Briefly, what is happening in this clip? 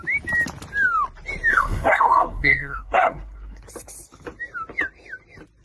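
Puppy whining and yipping in short, high, mostly falling whimpers, with scattered clicks and rustling from play and handling.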